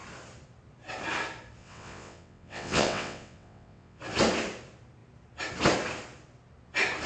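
Sharp, forceful exhalations by a karate practitioner, one with each punch, six of them at an even pace of about one every second and a half. Each breath is timed to the strike as part of tightening the body to deliver power.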